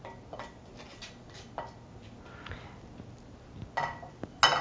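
A metal utensil scraping and tapping inside a stainless steel skillet as the pan drippings are spooned out, in light scattered clicks. Near the end come louder metallic clanks with a short ring as the skillet is set back on the gas stove grate.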